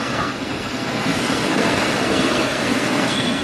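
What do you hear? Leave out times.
A bicycle towing a trailer rolling along a paved path: a steady rumble of tyres and rushing wind.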